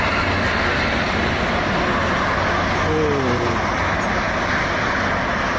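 Steady road-traffic noise from vehicles on a motorway, with a brief falling tone about three seconds in.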